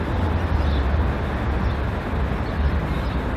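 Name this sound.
diesel locomotive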